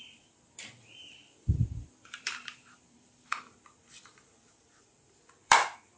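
Small plastic clicks and taps from handling a Logitech wireless mouse, with a dull thump about two seconds in. A sharp, louder click near the end comes as its battery cover is snapped shut.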